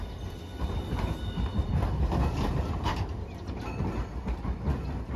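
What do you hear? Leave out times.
Hiroden Green Mover LEX low-floor tram rolling past close by over track switches.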